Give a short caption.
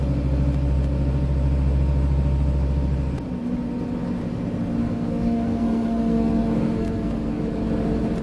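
A Scania OmniCity N230UD bus heard from inside the saloon: its five-cylinder diesel and drivetrain.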